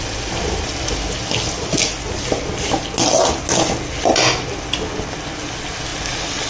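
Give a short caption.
Perforated steel ladle stirring shallots, chillies and herbs frying in oil in a metal kadai, over a steady low sizzle.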